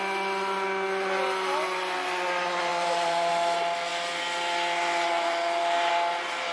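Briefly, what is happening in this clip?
Several small two-stroke racing kart engines (Easykart 50 class) buzzing at high revs as the karts run through a bend.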